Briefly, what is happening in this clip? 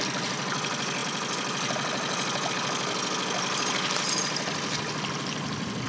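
Mercury outboard motor running steadily at trolling speed, with water splashing and dripping as a hooked trout thrashes at the surface and is netted beside the boat.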